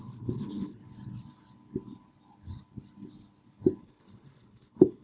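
Whiteboard marker squeaking faintly across a whiteboard in short strokes as words are written, with a few soft taps.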